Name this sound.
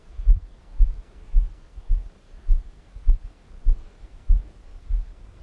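footsteps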